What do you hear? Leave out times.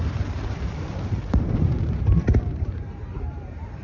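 Aerial firework shells bursting overhead: about seven sharp bangs at uneven intervals, each trailing into a low rumble.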